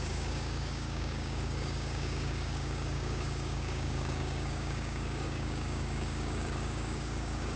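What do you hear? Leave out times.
Norwood HD36v2 portable band sawmill's engine idling.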